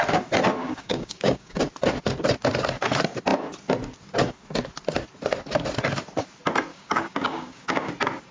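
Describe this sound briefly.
A steady run of light knocks and clacks as things are set into and moved about in clear plastic organizer boxes, including eggs placed one at a time into a plastic egg tray.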